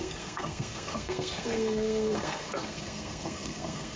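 Onions sizzling as they fry in a pan, with a spoon clicking and scraping against the pan as they are stirred. A brief held hum sounds about two seconds in.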